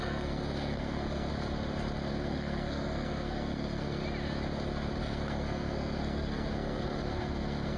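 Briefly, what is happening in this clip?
A motor running steadily, giving a low, even hum, with faint voices in the background.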